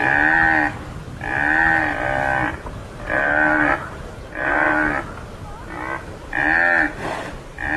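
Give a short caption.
Tamaraw (Mindoro dwarf buffalo) calling.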